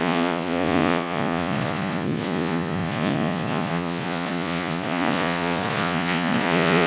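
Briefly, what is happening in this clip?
Sea-Doo Spark jet ski's three-cylinder engine revving up and down through hard sliding turns, its pitch rising and falling, with the rush and splash of water thrown off the hull.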